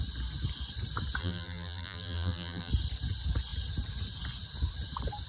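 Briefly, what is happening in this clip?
Burning log campfire crackling: a faint, irregular scatter of sharp pops and snaps.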